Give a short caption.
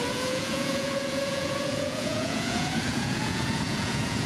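Airbus A320neo's CFM LEAP-1A turbofan engines spooling up to take-off power.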